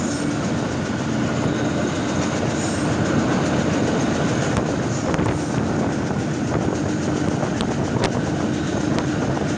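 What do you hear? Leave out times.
Passenger train running at speed, heard from an open carriage doorway: a steady rumble and rattle of wheels on the track, with scattered clacks.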